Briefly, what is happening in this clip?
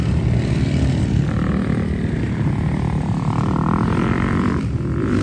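Several motocross dirt bikes running around a track, their engines revving up and down as riders accelerate out of turns and over jumps.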